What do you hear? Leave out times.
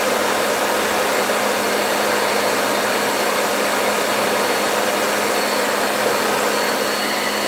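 Hand-held hair dryer blowing steadily.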